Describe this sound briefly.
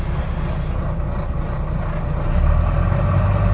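Wright Eclipse Gemini 2 double-decker bus heard from inside, its engine idling while stopped in traffic.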